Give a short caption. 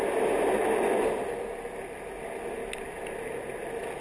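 The engine of an off-road vehicle runs steadily along a dirt trail.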